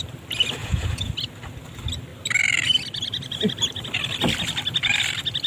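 A flock of seabirds calling over open water: a few scattered calls at first, then a busier run of chattering calls from about halfway through. It is a feeding flock over a school of tuna.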